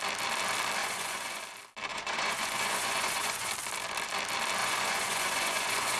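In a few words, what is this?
plastic balls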